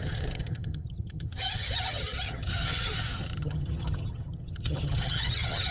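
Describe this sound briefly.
Fishing reel clicking and whirring as a hooked channel catfish is played toward shore, over a steady low rumble.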